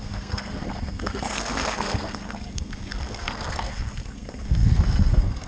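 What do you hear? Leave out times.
Water sloshing and splashing against an action camera's housing at the waterline, with wind buffeting the microphone.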